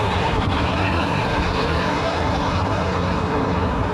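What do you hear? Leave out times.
ES2G "Lastochka" (Siemens Desiro RUS) electric multiple unit braking into a station: its traction motors whine in several tones that fall steadily in pitch as it slows. Under the whine is a rumble of wheels on rails with a few knocks.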